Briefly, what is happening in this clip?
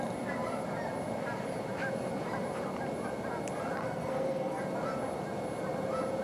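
A continuous chorus of many distant bird calls from a flock, overlapping with no break, over a steady background hum.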